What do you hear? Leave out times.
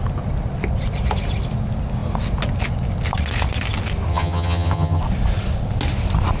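Handling noise of a capped plastic water bottle held close: scattered sharp clicks and crinkles over a steady low rumble.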